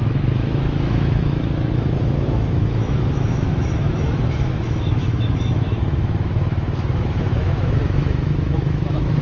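Street traffic of motorbikes and scooters running past, a steady low engine-and-road rumble, with people's voices mixed in.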